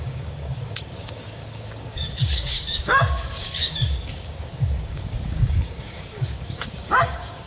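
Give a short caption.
A dog barking and yelping in short falling-pitch calls.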